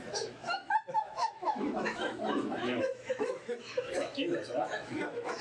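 Audience laughing and chuckling, many voices overlapping, after a joke.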